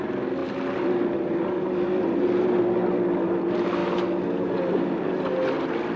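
Jet ski engine running steadily: a loud droning tone that wavers slightly in pitch in the latter half, over a rushing hiss.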